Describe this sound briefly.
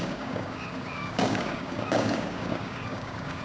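Four shotgun blasts fired at protesters by police, at uneven intervals, over street noise and voices. Live rounds from a hunting shotgun.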